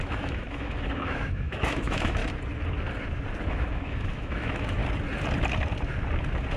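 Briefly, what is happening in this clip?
Canyon Sender CFR downhill mountain bike riding fast down a dry dirt trail: a continuous rumble of knobby tyres on the ground, with wind buffeting the microphone and many sharp knocks and clatters as the bike hits bumps, roots and rocks.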